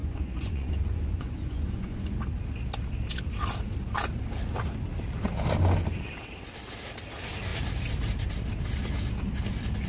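Close-up chewing and biting on well-done potato wedges, with scattered sharp crunches and a louder bite about five seconds in, over a steady low hum.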